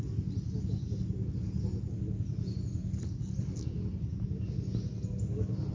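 A few faint, short bird chirps over a steady low hum.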